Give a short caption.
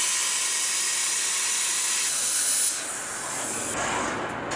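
Senfeng SF6020T fiber laser tube cutter cutting steel channel: a loud, steady hiss of the assist-gas jet from the cutting nozzle as the beam burns through the steel.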